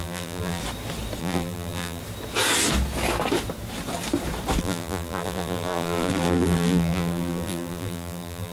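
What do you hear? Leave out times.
Cardboard boxes being handled: irregular rustles, scrapes and knocks as sealed boxes are lifted out of a cardboard shipping case and set down in stacks.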